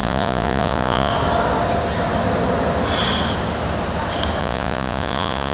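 Woodland ambience: a steady high-pitched insect drone, with a few short chirps, over a low rumble.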